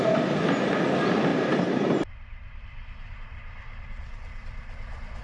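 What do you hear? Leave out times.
Steam trains passing.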